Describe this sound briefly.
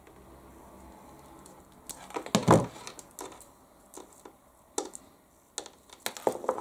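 Hands handling insulated wires and small electrical parts on a wooden workbench: rustling and scattered clicks and knocks.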